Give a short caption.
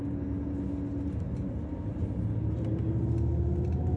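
Engine and road noise heard from inside a moving vehicle: a steady low rumble.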